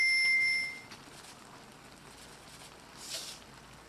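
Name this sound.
beep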